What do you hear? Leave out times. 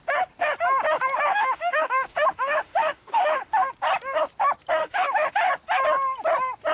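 A pack of beagles baying as they run a scent track.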